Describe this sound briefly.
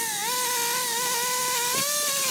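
Gas pole saw's small engine running at high revs, its pitch repeatedly dipping and rising as the chain bites into branches and frees up again.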